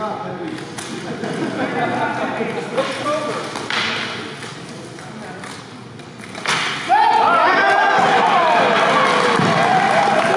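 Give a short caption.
Knocks and clacks of long staff weapons striking each other and armour during a fencing bout, with sharp shouts between blows.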